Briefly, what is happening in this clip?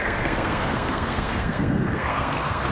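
Road traffic running past, a steady rush of tyre and engine noise, with wind rushing over the microphone of a moving bicycle.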